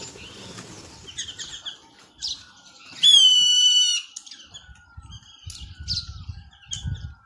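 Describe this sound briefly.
A flock of small birds chirping busily.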